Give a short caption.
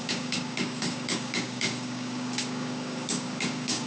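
Blacksmith's hand hammer striking a red-hot steel arrowhead held in tongs on an anvil.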